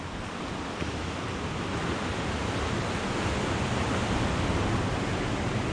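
Sea surf and wind: a steady rush of noise with a deep rumble, swelling louder toward the middle and later part.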